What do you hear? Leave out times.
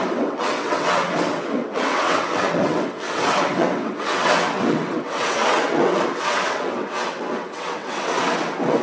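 Hand paint scraper with a carbide blade dragged in quick repeated strokes across an old hardwood floor, rasping off the rough, textured old finish.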